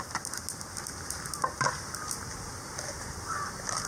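Whole spices and dry red chillies crackling and ticking as they dry-roast in an aluminium pan over a low gas flame, scattered small clicks with two sharper ones about one and a half seconds in.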